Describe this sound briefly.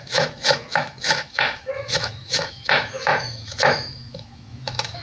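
Kitchen knife chopping onion on a wooden cutting board.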